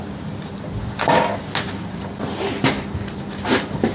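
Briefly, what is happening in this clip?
A heavy flywheel with its toothed ring gear being handled and set down on bathroom scales: scattered metal clinks and knocks.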